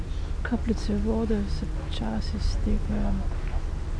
spoken words, streets and river traffic, wind through willow tree
Sonopoetic paths Berlin